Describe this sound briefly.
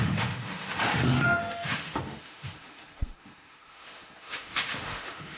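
Irregular footsteps, scuffs and knocks of a person walking through the bare, debris-strewn rooms of a derelict brick building.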